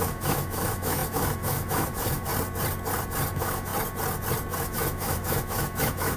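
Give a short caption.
Solid maple hand-drill spindle spun back and forth between the palms, grinding into a wooden hearth board for a friction fire.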